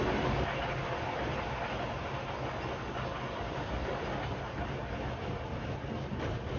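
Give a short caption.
Volk's Electric Railway narrow-gauge electric car running along its track, with a steady rumble from wheels on rail.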